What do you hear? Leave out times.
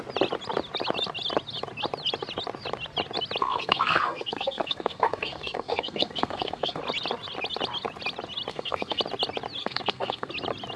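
A brood of baby chicks peeping continuously, many short high cheeps overlapping, with quick taps of beaks pecking feed off the bottom of a plastic basin.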